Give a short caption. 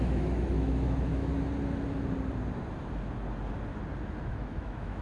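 Steady road-traffic noise.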